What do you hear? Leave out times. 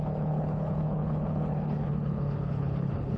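2009 Kawasaki Versys 650's parallel-twin engine running under way on a twisty road, its pitch rising and falling with the throttle.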